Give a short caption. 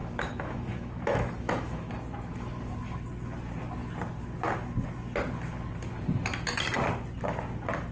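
Small plastic toy pieces clicking and clattering against a hard plastic playset case as they are packed away and its hinged panels folded shut: irregular knocks.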